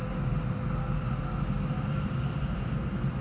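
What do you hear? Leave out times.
Interior cabin noise of an N700 series Shinkansen running at speed.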